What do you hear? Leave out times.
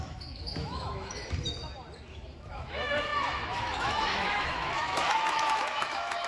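Basketball being dribbled on a hardwood gym floor amid the talk and shouts of players and spectators.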